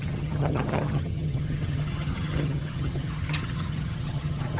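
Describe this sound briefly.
Steady wind buffeting the microphone of a moving motorcycle, with the rumble of its engine underneath.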